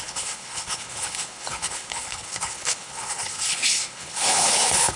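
Pencil writing on paper: faint, short scratching strokes. Near the end comes a brief, louder rush of hiss.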